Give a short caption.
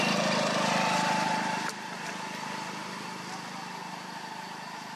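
An engine running steadily with a low hum.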